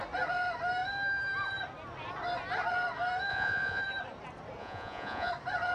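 Rooster crowing three times, about two and a half seconds apart, each crow about a second and a half long and held at a steady pitch. The crows are identical each time, as a looped recording would be. Crowd chatter runs underneath.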